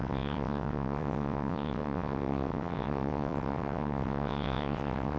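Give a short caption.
Calico cat purring steadily while being patted on the lower back, with a few faint brief higher sounds over the purr.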